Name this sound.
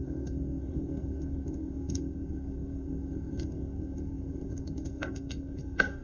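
handling noise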